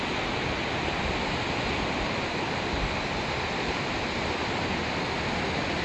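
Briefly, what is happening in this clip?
Steady, even hiss with no clear pitch, unchanging throughout.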